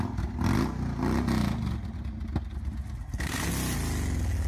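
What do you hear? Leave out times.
Yamaha XV1900 cruiser's 1.9-litre air-cooled V-twin engine running under way, revving and pulling through the gears. Its note swells and fades several times as it accelerates and passes by.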